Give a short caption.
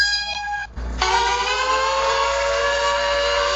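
Two emergency-alert alarm sounds in turn.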